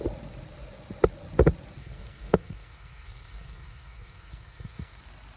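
A few short, sharp knocks, the first about a second in and the last near two and a half seconds in, over a low rumble and a steady high hiss.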